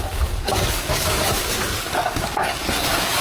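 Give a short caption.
Plastic sheeting, paper and cardboard rustling and crinkling as gloved hands rummage through rubbish in a skip, in quick irregular handfuls.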